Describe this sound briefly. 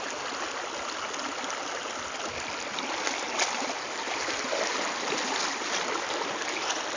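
Shallow stream rushing and babbling over stones and small rapids, a steady, even water sound.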